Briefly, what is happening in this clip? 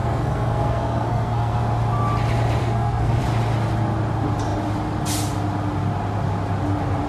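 Inside a New Flyer Xcelsior XD40 diesel city bus under way: the engine and drivetrain run with a steady low drone.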